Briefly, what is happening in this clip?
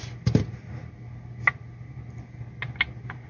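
Steel lathe-chuck soft jaws being handled, knocking and clicking against each other.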